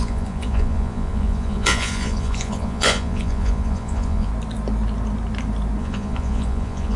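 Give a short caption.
Metal fork scraping and clinking against a plate while picking up creamy penne pasta, with a few sharp clinks, and soft chewing in between. A steady low hum runs underneath.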